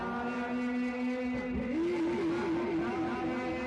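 A man's voice, amplified through a PA, singing in a naat recital: one long held note, then about halfway through a step up to a higher note held with vibrato.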